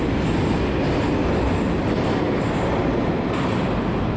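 A metro train pulling out of an underground station and running off into the tunnel: a loud, steady rolling noise of wheels on the rails.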